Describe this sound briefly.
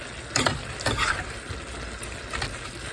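Metal ladle stirring and scooping a wet, saucy food mixture in a large bowl, with a few sharp clinks of the ladle against the bowl.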